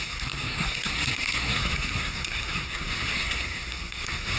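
Heavy storm surf churning against a rock sea wall, with wind buffeting the camera microphone as a steady low rumble. Scattered sharp ticks and taps come through the middle.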